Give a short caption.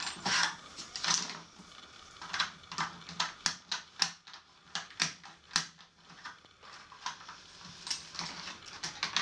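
Hard plastic Nina Ottosson dog treat puzzle clattering and knocking as a dog noses and paws at it for the treats, in quick irregular clicks, with loose plastic pieces rattling on the wood floor.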